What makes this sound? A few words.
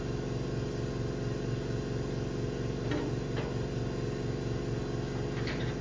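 wrench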